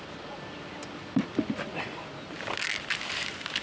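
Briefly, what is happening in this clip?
Plastic bait bucket and its lid being handled.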